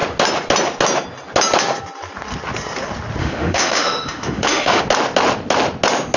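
A rapid string of pistol shots at steel plates, each hit answered by the ringing clang of the steel. There is a pause of about two seconds between two quick strings.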